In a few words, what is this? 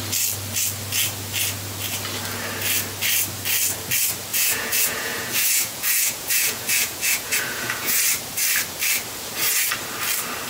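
razor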